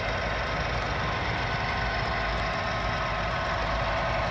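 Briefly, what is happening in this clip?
Model trains running on the layout: a steady mechanical hum with a low rumble and a few constant tones.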